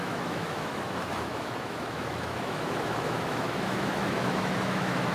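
Fast-flowing creek water rushing steadily over a ford, with a four-wheel-drive ute's engine running low as it wades through the crossing, the engine hum growing louder in the last couple of seconds as it comes closer.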